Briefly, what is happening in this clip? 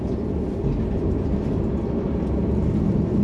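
Tram riding on street track, heard from inside the car: a steady low rumble of wheels on rail, with a few scattered clicks and knocks from the wheels and track.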